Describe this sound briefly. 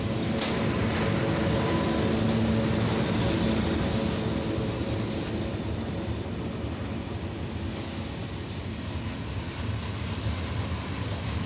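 Electric freight train passing at speed.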